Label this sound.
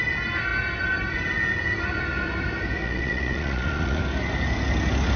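siren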